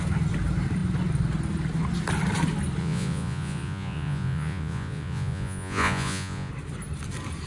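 A group of dogs playing together, with a short sharp cry from one dog about six seconds in and a steady low hum underneath.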